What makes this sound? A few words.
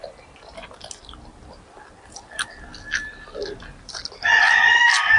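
rooster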